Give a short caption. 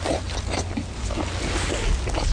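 People eating hot fish cake skewers: biting and chewing, with many small scattered clicks and knocks.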